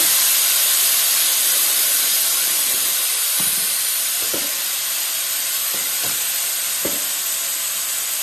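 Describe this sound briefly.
Air hissing out of a UTV tire through the valve stem with its core removed, deflating the tire. Faint ticking of the valve-core tool being turned comes first.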